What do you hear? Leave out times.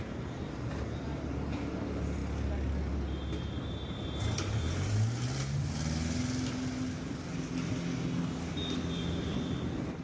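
Road traffic heard from a moving bicycle: a steady low engine drone.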